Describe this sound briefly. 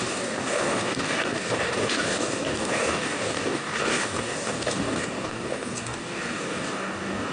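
A person army-crawling over paving stones.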